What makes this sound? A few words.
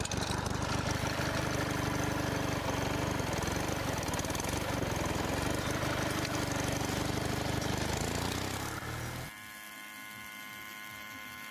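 water pump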